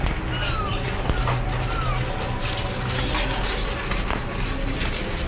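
Newborn kittens crawling and scrabbling on cardboard, their claws and paws making a light scratchy rustle with a few sharp taps, and a couple of short faint mews about a half and one and a half seconds in.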